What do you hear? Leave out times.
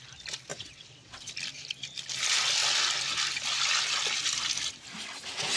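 Water streaming and trickling off a mesh trap net as it is hauled up out of the river, full of small fish.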